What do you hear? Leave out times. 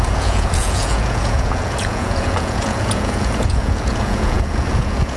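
Steady low rumble of wind buffeting the microphone outdoors, with scattered small clicks of sea-snail shells being handled and picked apart.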